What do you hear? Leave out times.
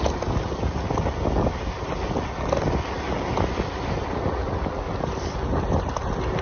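Wind on the microphone and tyre rumble from a Zero 10 electric scooter riding over sand-strewn paving, with many small knocks from the bumpy surface.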